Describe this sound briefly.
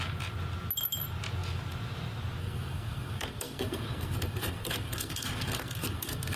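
Rapid small clicks and ticks of a precision screwdriver backing out small screws and of tools and fingers working connectors on an Alienware 15 R3 laptop's motherboard, over a steady low hum.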